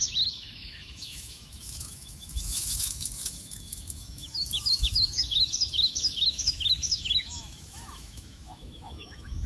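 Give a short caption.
Birds calling.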